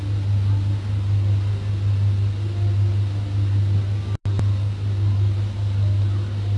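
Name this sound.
hum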